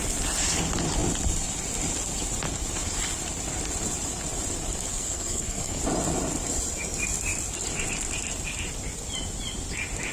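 Socks burning on a stick, faintly: a few small crackles and ticks over a steady high hiss. A bird calls a quick run of short notes from about six and a half seconds in.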